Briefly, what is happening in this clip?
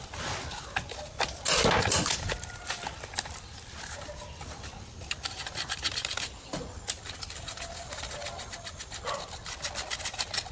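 Metal clicks and clatter of hand tools working on a chainsaw's bar side cover and nuts, in a few short bursts.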